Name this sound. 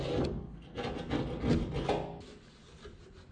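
scraping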